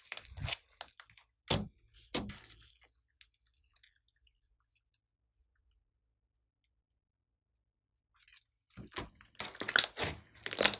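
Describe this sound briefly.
Glossy slime being kneaded, pressed and stretched by hand, giving sticky, wet clicks and crackling pops.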